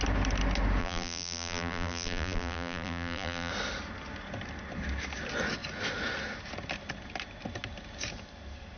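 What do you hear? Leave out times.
Plastic wiring plugs being pushed into a BMW GM5 body-control module and their latches snapped shut, with scattered sharp clicks and knocks and the rustle of the wiring harness being handled.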